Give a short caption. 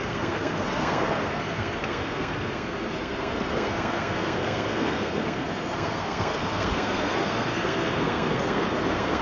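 Steady rushing noise of surf and wind, with wind buffeting the microphone.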